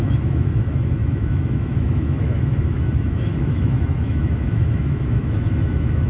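Jet airliner cabin noise in the climb: a steady, deep rumble of engines and airflow, with a faint steady whine on top, heard from a window seat.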